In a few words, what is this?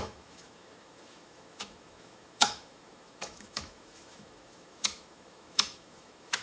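slime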